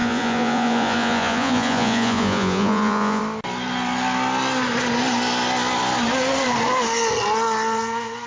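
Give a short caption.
Rally car engines revving hard and changing gear as cars take bends one after another.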